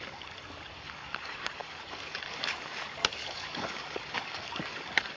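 Footsteps over dry fallen leaves and stones at a shallow rocky brook's edge: scattered crunches and clicks, with a sharp knock about three seconds in, over a steady background hiss.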